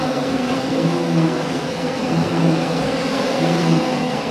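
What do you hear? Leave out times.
Several IAME X30 125 cc two-stroke kart engines running at race pace, their engine notes swelling and fading as the karts go through the corners.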